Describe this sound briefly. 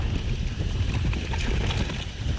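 Mountain bike riding down a trail: tyres rumbling and the bike rattling and knocking over rough ground, with wind buffeting the microphone.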